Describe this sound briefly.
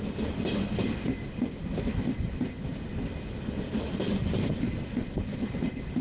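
An electric locomotive and a train of Russian Railways passenger coaches roll slowly past, arriving at a station: a steady rumble with a run of repeated clacks as the wheels cross rail joints.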